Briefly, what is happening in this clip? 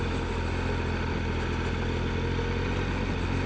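Triumph Explorer XCa's 1215 cc three-cylinder engine running with a steady, low note as the motorcycle rolls along a grassy trail.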